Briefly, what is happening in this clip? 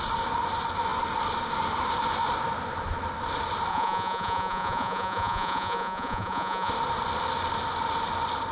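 Bicycle riding along an asphalt street: steady rolling tyre and road noise with a thin constant whine and a few faint knocks from bumps in the road.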